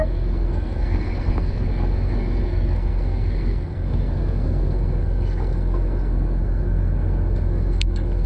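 Fishing boat's engine running steadily at idle, a constant low hum. Two sharp clicks come near the end.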